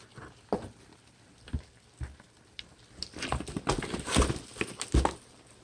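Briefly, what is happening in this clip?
Cardboard flats and a cardboard box being handled and shaken over a plastic tub to knock dubia roach nymphs out.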